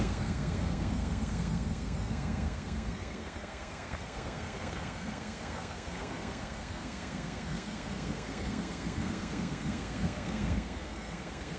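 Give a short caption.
Steady low rumble of a harbour ferry under way, with wind buffeting the microphone and the rush of water from its wake.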